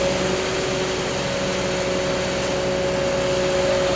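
Fire engine running steadily at the scene, a low drone with a steady whine over it.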